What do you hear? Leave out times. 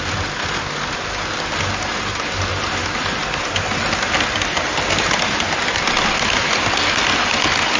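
HO-scale model train wheels rolling on KATO Unitrack, a steady fine clatter like light rain.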